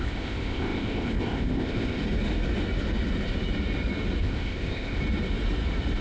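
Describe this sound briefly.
Manifest freight train's cars rolling past: a steady rumble of steel wheels on rail with clickety-clack over the rail joints.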